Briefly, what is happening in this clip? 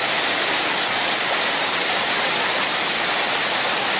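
Niagara Falls: a steady, unbroken rush of falling water, even throughout with no changes.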